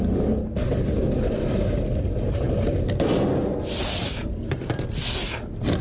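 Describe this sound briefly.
Steady wind rumble on the microphone.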